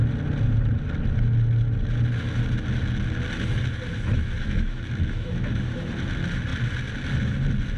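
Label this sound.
dune buggy engine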